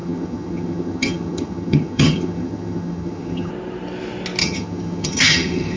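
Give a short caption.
Several sharp clicks from a fiber optic cleaver as the fiber is set in its holder and the clamps and lid are snapped shut.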